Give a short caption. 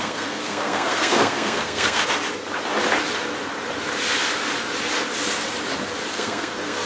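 Rustling of a Therm-a-Rest camp pillow's fabric as it is handled and squeezed, in uneven bursts.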